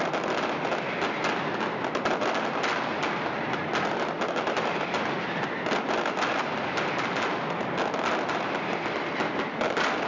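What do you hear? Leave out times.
Mascletà firecrackers going off in a dense, unbroken barrage of loud bangs, so close together that they run into one continuous rattle with no pauses.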